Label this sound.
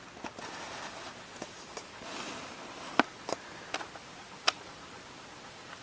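clicks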